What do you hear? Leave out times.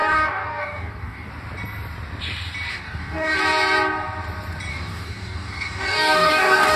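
Freight locomotive air horn sounding three blasts.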